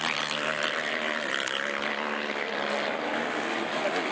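Race quad (ATV) engine running hard on a motocross track, a steady drone whose pitch rises and falls as the rider works the throttle.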